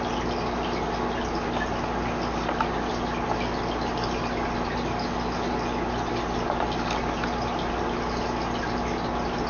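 Aquarium water trickling and dripping over a steady low hum, with two short double clicks, about three and seven seconds in.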